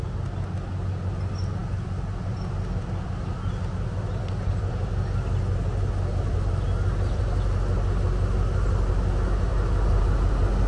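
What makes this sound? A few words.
vehicle engine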